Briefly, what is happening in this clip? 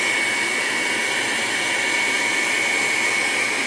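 Hand-held hot-air dryer blowing steadily, its motor giving a constant high whine over the rush of air, as it dries wet watercolour paint on paper.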